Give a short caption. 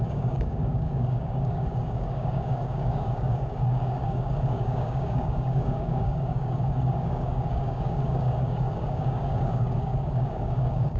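Steady rumble of wind on the microphone and tyre noise from a bicycle being ridden, with a couple of brief dips in level.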